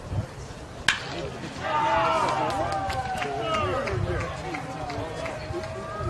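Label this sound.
baseball bat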